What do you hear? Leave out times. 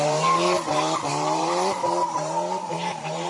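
A car engine revving hard through a burnout, the revs bouncing up and down.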